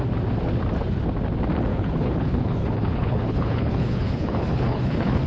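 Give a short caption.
Bomber-class stock car engines heard from an onboard camera at racing speed, the engine pitch shifting up and down, with wind rushing over the microphone.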